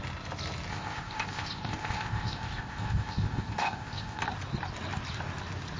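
Light knocks and clinks of metal cooking utensils over a low steady rumble, with one sharper clink a little before four seconds in.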